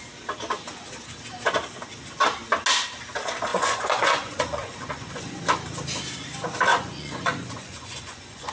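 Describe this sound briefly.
Metal starter-motor parts and hand tools clinking and knocking against a steel block in irregular taps, with a stretch of scraping late on.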